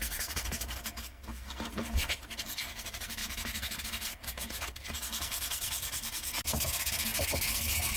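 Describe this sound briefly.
Hand wet-sanding: 1200-grit abrasive paper with water rubbed back and forth in short strokes over the primed thin sheet-metal parts of a 1940s bicycle lamp.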